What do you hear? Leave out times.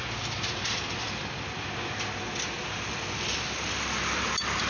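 Steady low hum of a running engine, over which the pump handle of a hydraulic bottle jack is worked with light metal clicks.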